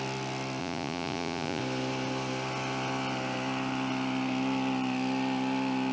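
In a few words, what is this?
model airplane engine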